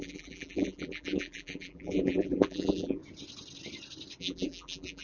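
Hand-sanding of cured epoxy resin with sandpaper: quick, repeated rasping strokes, broken by a few dull bumps of the resin piece being moved on the board.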